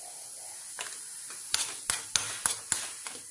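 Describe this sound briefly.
Tomato sauce sizzling steadily in a steel kadai.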